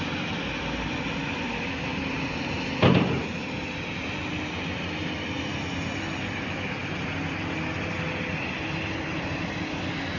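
Ultratrex AT200 amphibious excavator's diesel engine running steadily under work, with one loud thump about two and a half seconds in.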